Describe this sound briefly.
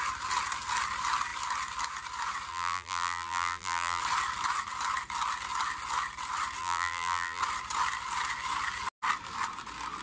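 Hand coffee grinder being cranked, crunching light-roast coffee beans at a medium-coarse setting, a steady rhythmic grinding.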